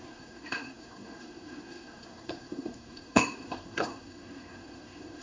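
Metal tongs clinking and tapping against the slow cooker's crock and a plate while carrots are served: a handful of light, short clinks, the clearest about three and a half and four seconds in.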